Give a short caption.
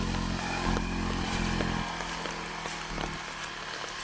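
A motor vehicle's engine passes close by.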